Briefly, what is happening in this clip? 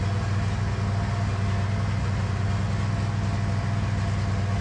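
John Deere riding lawn mower engine idling steadily.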